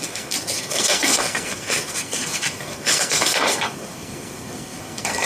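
Soft, intermittent rustling and small clicks of handling as a business card and other bits are taken from the pocket of a leather handbag, in a few short spells with a quiet pause about two-thirds of the way through.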